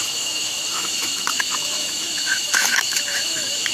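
Night insects, crickets, chirring steadily in several high-pitched bands, with a few light clicks and knocks about a third of the way in and a short cluster of them past the middle.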